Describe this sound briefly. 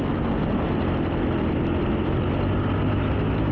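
Junior sprint car's engine at racing speed, heard onboard.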